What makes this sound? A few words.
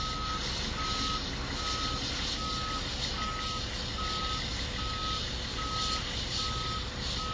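backup alarm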